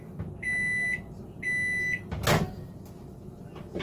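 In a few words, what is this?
microwave oven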